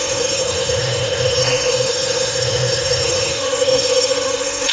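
Small 6-volt motor belt-driving a homemade generator rotor with hot-glued ferrite pieces at high speed, a steady whine. Near the end a sharp crack as the rotor comes apart and pieces fly off, and the running sound cuts off suddenly.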